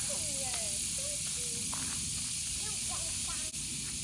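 Outdoor ambience: a steady high hiss over a low rumble, with faint voices talking in the background during the first couple of seconds.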